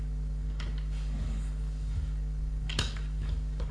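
Small plastic LEGO bricks clicking as pieces are picked from a loose pile and pressed onto a model: a few scattered short clicks, the sharpest about three seconds in. A steady low hum runs underneath.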